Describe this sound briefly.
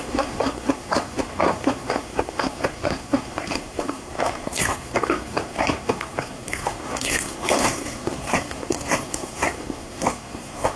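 Close-miked crunching bites and chewing of a thin, crisp-fried chicken cutlet (Lotteria Z-pie). It is a quick, irregular run of sharp crackles, with a few louder crunches scattered through.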